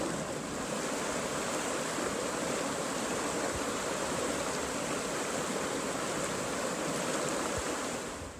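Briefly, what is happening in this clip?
River water rushing over limestone ledges in a small cascade.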